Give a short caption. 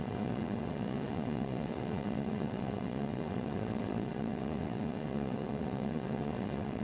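Steady cabin noise inside an Embraer E175 in flight: the rush of air and the hum of its GE CF34-8E turbofan engines, with several steady whining tones over it.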